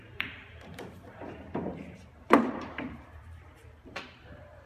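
A pool shot: the sharp click of the cue tip on the cue ball, then ball-on-ball clicks, and a loud, heavier knock about halfway through as an object ball drops into a corner pocket, followed by a lighter click near the end.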